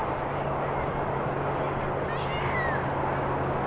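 Outdoor ambience on a lacrosse field: a steady rush of noise with a low steady hum underneath. A little past halfway there is a short high-pitched shout from a player.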